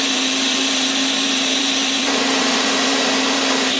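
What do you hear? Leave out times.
TIG welding arc on a steel square-tube joint from an R-Tech TIG welder, a steady hiss and buzz with a steady hum under it. The tone shifts a few times as the arc current is changed on the foot pedal.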